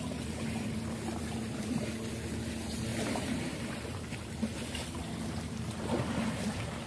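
An engine running steadily at an even pitch, with a wash of noise over it.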